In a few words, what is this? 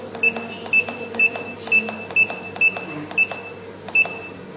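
control panel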